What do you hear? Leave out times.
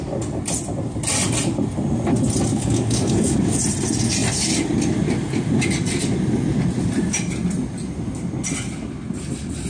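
Class 35 steam locomotive and its tender passing close by: a heavy rumble with repeated clicks and clatter of wheels over the rails.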